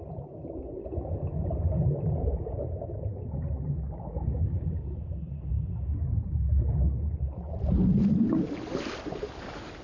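Deep rumble that swells and wavers. About seven and a half seconds in comes a louder crack with a rising sweep, like a thunderclap, which gives way to a fainter steady hiss like rain.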